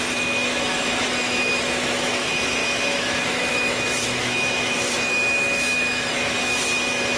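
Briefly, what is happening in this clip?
Leaf blower running steadily with a constant whine, blowing rainwater off wet asphalt, while squeegees and push brooms rub over the pavement.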